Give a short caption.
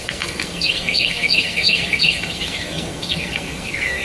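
Several songbirds chirping and calling, with rapid trills at intervals, over a faint steady background noise.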